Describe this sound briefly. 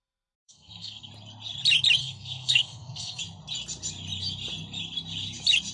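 A pair of budgerigars chattering and warbling.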